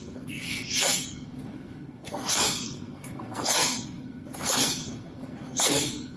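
Taekwon-do practitioner's sharp breath exhalations, one short hissing burst with each technique of the pattern, six times about a second apart.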